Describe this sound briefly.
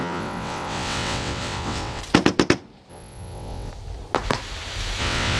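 High Def consumer fireworks cake firing: sharp bangs of bursting shells, some single and some in quick clusters of three to five.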